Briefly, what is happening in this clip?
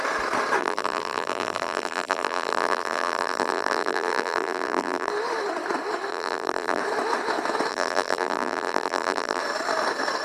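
Old electric coffee grinder running continuously, grinding dried natto beans into powder. Its motor hum wavers up and down in pitch over a steady grinding noise.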